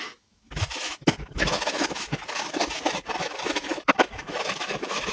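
Beading being sanded and brushed down by hand, sped up: fast, continuous scratchy rubbing strokes with no motor sound.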